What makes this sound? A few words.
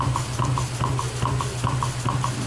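steam engine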